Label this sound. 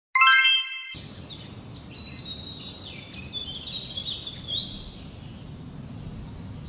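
countdown timer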